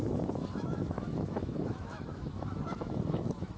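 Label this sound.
goose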